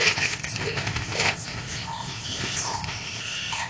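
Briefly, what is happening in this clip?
Newspaper masking crinkling and tearing as it is peeled off a freshly painted motorcycle taillight housing, heard as many short crackles. Birds chirp in the background with short repeated notes.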